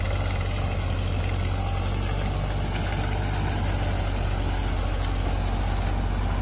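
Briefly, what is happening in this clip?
Tractor diesel engine running steadily under load while driving a PTO-powered mulcher that shreds standing pearl millet stalks.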